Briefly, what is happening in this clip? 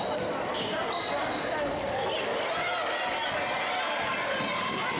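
Live basketball game play in an echoing gym: a basketball bouncing on the hardwood, sneakers squeaking and players and spectators calling out, loud and continuous.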